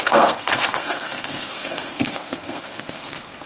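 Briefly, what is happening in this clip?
Glossy paper pages of a trading-card game guide being turned and flattened by hand.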